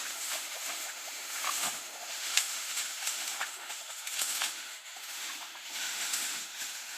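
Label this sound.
water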